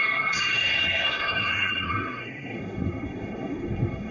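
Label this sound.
singing bowl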